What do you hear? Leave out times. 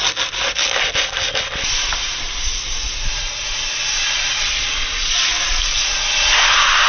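A small plastic scrub brush scraping in quick strokes around the faucet base of a porcelain sink.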